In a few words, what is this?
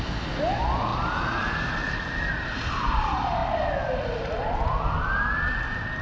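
siren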